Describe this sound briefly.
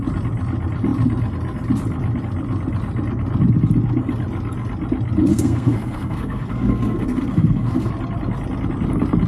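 Boat's outboard motor running steadily as the boat travels, a continuous low rumble, with a few faint short clicks.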